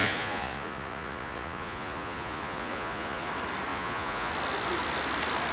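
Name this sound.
traffic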